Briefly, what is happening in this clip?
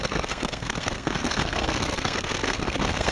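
Wind buffeting the microphone of a camera on a motorcycle moving at road speed: a loud, steady rush with many short crackles, and the bike's engine and road noise running steadily underneath.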